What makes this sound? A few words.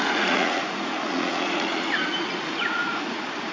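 engine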